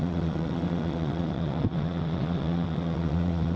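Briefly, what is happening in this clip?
Bombardier Q400 turboprop in flight, heard from a cabin seat beside the engine: a loud, steady drone of the engine and propeller with two even low tones.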